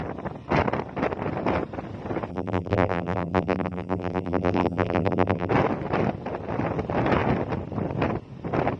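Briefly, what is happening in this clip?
Wind buffeting the microphone of a motorcycle riding at speed, loud and gusty, with the bike's engine running underneath.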